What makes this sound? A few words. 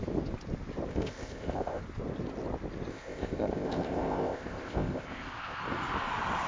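wind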